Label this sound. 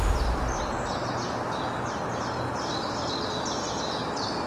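bird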